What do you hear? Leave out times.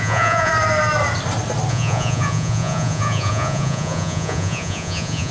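Birds calling.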